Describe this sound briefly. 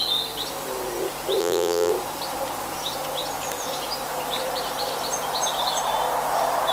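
Outdoor birdsong: small birds chirping and singing in short high trills.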